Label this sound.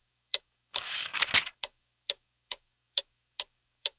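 clock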